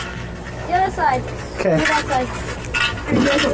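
Light metallic clinks of aluminium sailboat spars, a boom being fitted to its mast, between short spoken words.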